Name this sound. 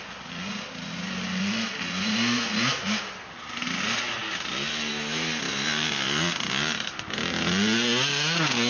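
dirt bike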